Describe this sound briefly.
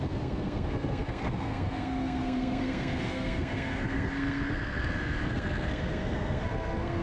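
Sport motorcycle engine heard on board at track speed: its note falls off when the throttle is closed and climbs again under acceleration.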